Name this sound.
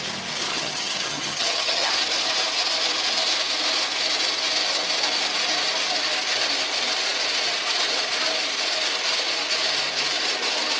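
machine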